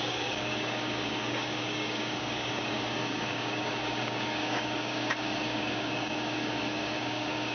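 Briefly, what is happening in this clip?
Blacksmith forge being blown hard: a steady rush of forced air through the fire with a faint motor hum.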